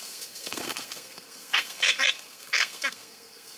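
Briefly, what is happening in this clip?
Red-breasted parakeet calling.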